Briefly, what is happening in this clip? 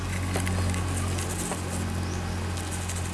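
A steady low hum with faint rustles and clicks of dry straw mulch being handled.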